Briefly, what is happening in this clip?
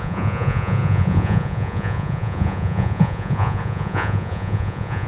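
Heritage railway passenger train running along the line, heard from on board: a steady low rumble of wheels on rails with occasional clicks and knocks.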